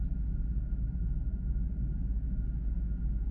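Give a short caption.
Inside a moving electric suburban train: steady low rumble of the wheels and running gear on the rails.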